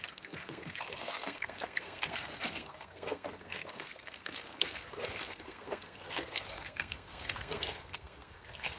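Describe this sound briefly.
Kayak paddling on lake water: the paddle dipping in, with water dripping and trickling off the blades in many small, irregular splashes.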